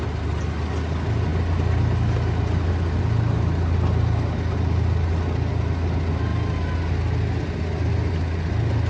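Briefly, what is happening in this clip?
Miniature park train locomotive's engine running as the train rolls along.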